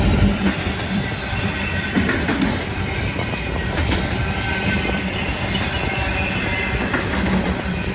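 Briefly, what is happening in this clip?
Double-stack intermodal well cars rolling past close by: a steady rumble of steel wheels on rail, with scattered clicks as wheels cross rail joints and a faint wheel squeal.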